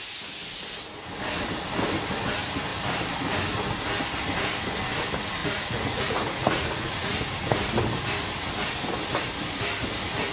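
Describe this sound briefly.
USATC S160 2-8-0 steam locomotive, built by Lima in 1945, pulling a train away: steam hissing.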